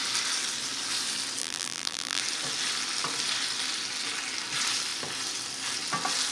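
Chicken strips, onion and green pepper sizzling in a metal skillet over high heat while being stirred and tossed with a wooden spatula. The steady sizzle swells in waves as the food is turned, with a few light scrapes of the spatula against the pan.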